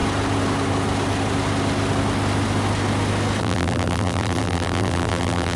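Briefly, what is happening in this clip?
The 18 HP diesel engine powering a multi-blade plastic grinder, running steadily.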